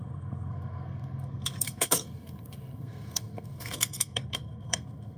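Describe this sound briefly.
Pipe wrench working an iron gas-pipe union at a gas meter.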